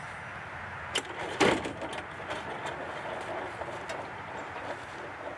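Kawasaki Mule utility vehicle's engine idling steadily, starting abruptly just after the start, with a sharp metallic clank about one and a half seconds in.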